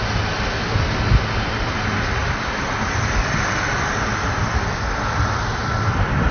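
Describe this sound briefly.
Farm tractor engine running steadily while pulling a round baler picking up hay, a continuous mechanical rumble with a low hum that swells as the machine passes closer.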